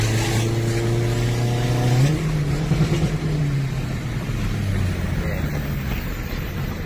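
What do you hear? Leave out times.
Isuzu 1.9-litre turbo-diesel engine with an upgraded aftermarket turbo, heard from inside the cab under hard acceleration.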